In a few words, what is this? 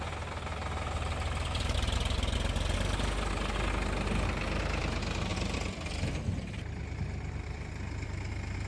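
tractor engine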